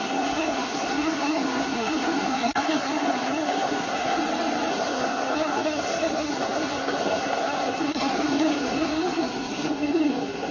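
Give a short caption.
Bench power saw with a narrow blade running steadily and cutting through a hardwood block.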